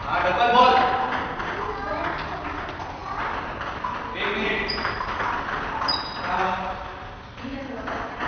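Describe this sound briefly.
Table tennis rallies: the plastic ball repeatedly clicking off rubber paddles and bouncing on the tabletops, several tables' worth of hits overlapping.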